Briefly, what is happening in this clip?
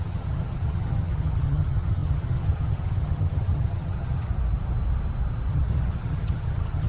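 Steady high-pitched trilling of night insects, unbroken, over a low steady rumble.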